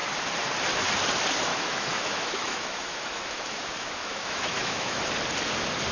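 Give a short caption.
Wind blowing on the microphone: a steady rushing noise that swells in gusts.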